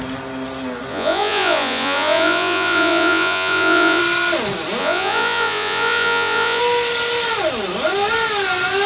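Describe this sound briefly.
Toyota 7FBMF40 electric forklift's motor whine, its pitch rising and falling again and again as the forks and mast are worked.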